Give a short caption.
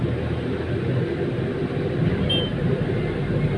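Town bus engine running, with road and traffic noise, heard from inside the moving bus.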